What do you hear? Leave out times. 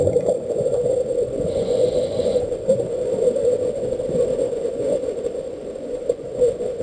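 Muffled underwater noise picked up through a small camera's waterproof housing.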